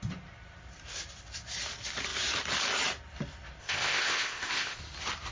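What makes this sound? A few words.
paper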